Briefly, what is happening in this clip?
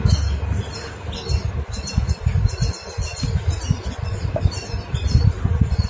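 Embroidery thread being pulled through cotton fabric stretched taut in a wooden hoop: several short, faint scratchy rasps, with low bumps from hand handling.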